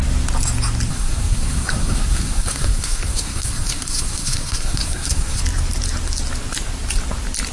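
A small white dog chewing and smacking on noodles: many quick wet clicks of mouth and teeth, over a low steady hum. The sound stops abruptly near the end.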